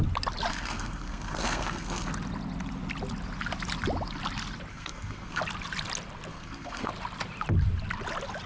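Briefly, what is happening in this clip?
Kayak paddle strokes: the blades dip and drip, making small irregular splashes and trickles.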